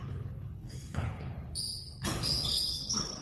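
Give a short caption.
Basketball game play on an indoor court.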